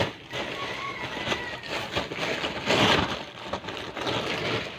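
Plastic bread bag crinkling and rustling as a slice of bread is taken out, loudest about three seconds in.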